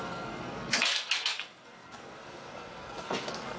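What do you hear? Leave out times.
Bus on the move, heard from inside: steady engine and road noise with light rattles of the body.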